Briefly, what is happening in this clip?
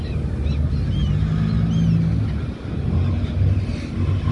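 Steady low rumble of a boat's engine, with gulls calling overhead.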